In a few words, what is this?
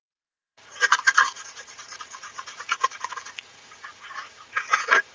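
scuff pad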